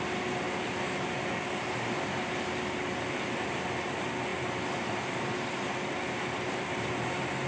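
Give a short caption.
Maize silage baler-wrapper running steadily while a round bale is wrapped in stretch film: a constant mechanical drone with a steady whine and no breaks.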